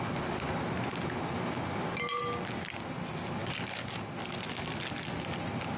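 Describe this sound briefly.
Steady background hum with scattered light clinks of a spoon against a glass mixing bowl, as stiff meringue is scooped into a piping bag.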